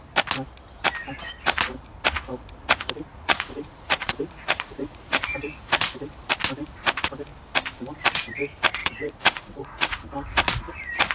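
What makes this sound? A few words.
airsoft rifle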